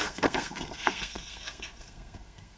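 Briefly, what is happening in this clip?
Glossy paper pages of a CD booklet being turned by hand.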